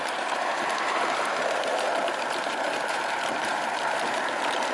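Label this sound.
wagon wheels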